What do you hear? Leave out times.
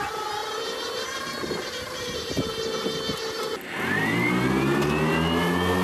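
Electric motors of a Ryobi battery-powered zero-turn mower whining, their pitch gliding as it moves.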